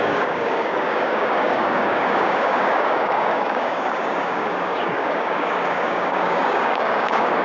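City street ambience: a steady wash of passing traffic noise, with one sharp click about seven seconds in.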